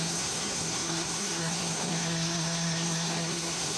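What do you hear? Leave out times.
Vertical CNC router spindle milling a composite panel, with the dust extraction drawing through the brush shoe: a steady loud rushing noise with a low hum and a thin high whine.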